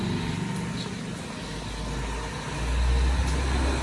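A low rumble under a faint steady hum, the rumble swelling about three seconds in.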